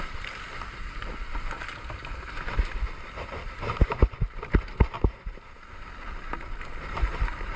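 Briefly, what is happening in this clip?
Mountain bike riding down a rough trail: tyres rumbling and the frame, chain and parts rattling, with frequent sharp knocks as it rolls over grid paving blocks, wooden boardwalk slats and dirt. Wind noise on the microphone runs underneath.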